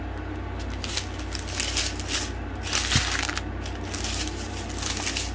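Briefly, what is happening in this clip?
Small plastic bags of diamond-painting drills crinkling and rustling as they are handled, in short spells, over a faint steady low hum.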